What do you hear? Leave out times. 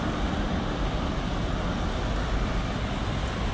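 Twin-engine wide-body jet airliner at takeoff power, rolling down the runway and lifting off.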